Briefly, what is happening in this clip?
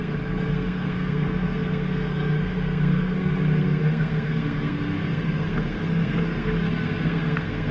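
Plow truck's Detroit Diesel engine running under load.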